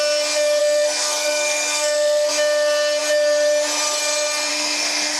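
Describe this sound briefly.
Homemade CNC router milling a pocket into a wooden board with an end mill.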